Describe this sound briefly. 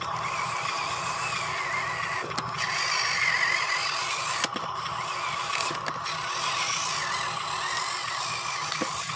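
Huina RC dump truck's electric drive motor and gearbox whining as it drives loaded with soil, the pitch wavering up and down as the throttle changes, with a few sharp ticks.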